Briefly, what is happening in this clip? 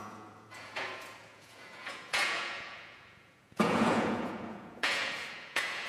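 A machine's electric motor switching on and off repeatedly, running with a steady whine.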